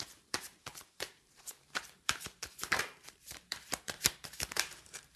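A deck of tarot cards being shuffled by hand and cards laid down on a table: a quick, irregular run of short flicking and slapping clicks.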